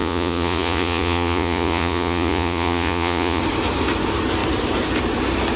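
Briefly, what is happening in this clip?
Mahindra 475 DI tractor's four-cylinder diesel engine running steadily under load, driving a Mathaur Super Deluxe paddy thresher whose spinning drum and blower blend with it into one continuous loud drone.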